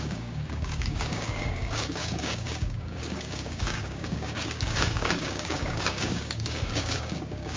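Clear plastic wrapping crinkling and rustling in quick, irregular crackles as it is pulled off a cardboard box.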